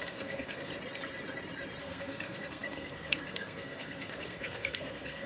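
Wire whisk beating raw eggs in a ceramic bowl: a faint, quick scraping and tapping of the wires against the bowl, with a few sharper clicks in the second half.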